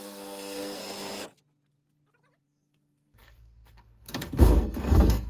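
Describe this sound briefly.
DeWalt cordless reciprocating saw running at a steady pitch, cutting through the wooden hull of the dinghy.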